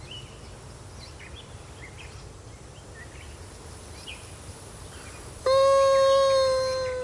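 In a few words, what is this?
voiced animal calls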